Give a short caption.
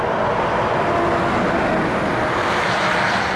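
Steady noise of motorway traffic, with the long hum of passing vehicles sliding slowly in pitch.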